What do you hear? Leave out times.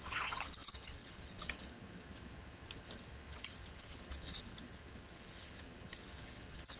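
Small metal keychain parts being handled: scattered light clicks and rattles of a split ring, clip and badge reel.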